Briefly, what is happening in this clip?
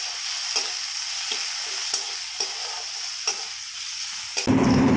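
Flat metal spatula stirring diced potatoes and onions frying in mustard oil in a kadhai.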